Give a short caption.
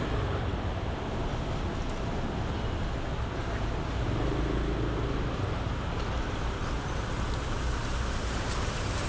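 Steady rumble of city road traffic heard from a motorbike riding among cars, with its own engine and tyre noise mixed in.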